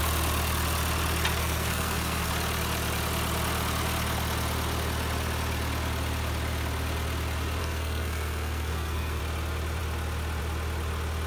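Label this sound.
tractor engine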